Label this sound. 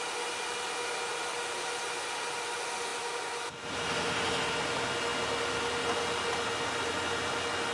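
blower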